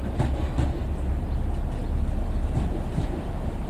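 Diesel engine of a yellow rail tamper rumbling steadily as it runs slowly toward the platform, with two sharp clicks within the first second.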